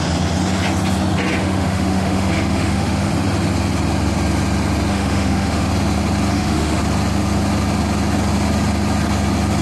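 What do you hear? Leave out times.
Caterpillar 318C hydraulic excavator's diesel engine running steadily while digging, with a few brief knocks.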